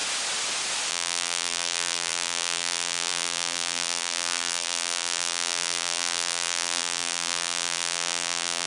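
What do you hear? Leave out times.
A steady, even hiss with no breaks or distinct events, strongest in the high range.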